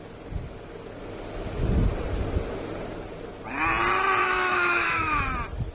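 A boy crying out in one long, loud wail about three and a half seconds in, its pitch slowly sagging, after a quieter stretch.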